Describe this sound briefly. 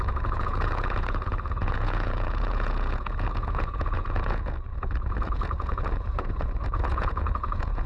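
Small outrigger fishing boat's engine running steadily under way, over a constant low rumble of wind and waves splashing against the hull and outriggers.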